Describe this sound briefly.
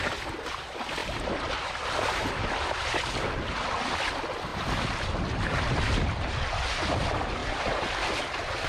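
River water rushing, with wind buffeting the microphone.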